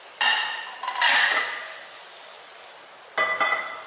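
Metal cookware clanking on a gas hob: a sharp ringing knock about half a second in, a louder one just after a second, and another near the end as the nonstick wok is taken by its handle and moved on the burner.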